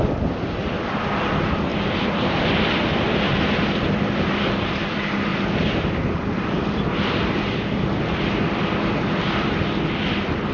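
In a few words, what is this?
drone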